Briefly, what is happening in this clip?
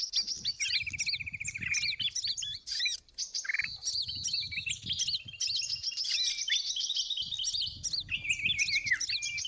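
A bird-lure recording of many small songbirds chirping, whistling and trilling over one another without pause, sold as a mix of kutilang emas (a bulbul) and small birds.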